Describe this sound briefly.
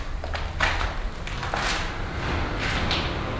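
Footsteps going down concrete stairs and onto a wooden floor, with irregular knocks and rustling from a handheld camera.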